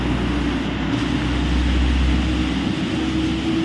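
Hitachi EX5500-5 mining excavator running, a loud, steady machine drone with a deep rumble that eases about three seconds in and a hum that rises slightly near the end.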